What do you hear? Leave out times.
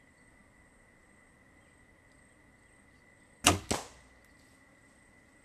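Bow shot at a billy goat.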